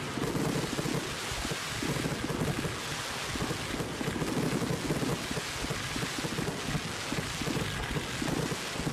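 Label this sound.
fireworks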